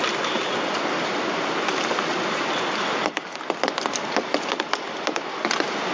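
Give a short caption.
Rain falling with a steady hiss.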